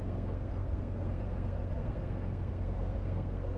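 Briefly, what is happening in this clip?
Beechcraft Bonanza's single piston engine and propeller running at low taxi power, heard from inside the cockpit as a steady low drone.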